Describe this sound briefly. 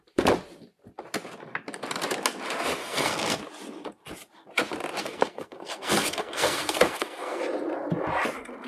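Cardboard toy box being opened and unpacked by hand: cardboard and plastic packaging scraping and sliding.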